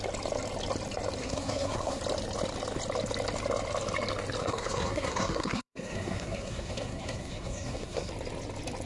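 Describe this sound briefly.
Water running and trickling steadily through a hydroponic growing system, circulated by its pump.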